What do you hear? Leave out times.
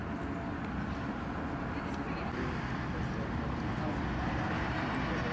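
Steady low outdoor rumble at a football training ground.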